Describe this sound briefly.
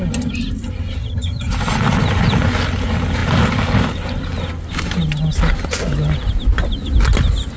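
Digging and moving stones and soil by hand in rocky ground: scraping and shuffling, with a few sharp knocks of stone on stone.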